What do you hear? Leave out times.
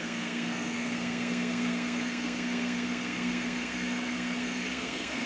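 Ninja CT661V countertop blender running its ice cream program, blending ice cream and milk.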